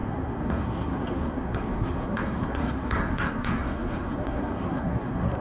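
Chalk writing on a chalkboard: faint scratching of the chalk stick, with a handful of short sharp taps as the letters are formed, between about one and a half and four and a half seconds in.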